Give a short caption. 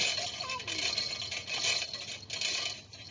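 Steel chain of a hand chain hoist clinking and rattling as it is pulled by hand to lift a rose bush out of the ground.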